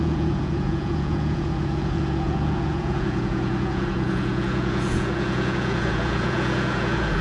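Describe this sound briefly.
Small helicopter running on the ground, a steady engine and rotor hum with fine regular pulsing.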